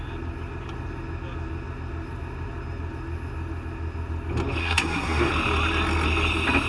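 Off-road vehicle's engine running steadily as it climbs a hill, growing louder and harsher about halfway through.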